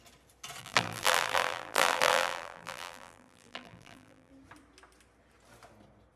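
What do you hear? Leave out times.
Cutting torch hissing steadily as it burns through a rusted steel airbag support.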